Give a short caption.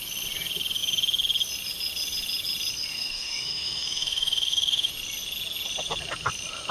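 Night calling of small animals.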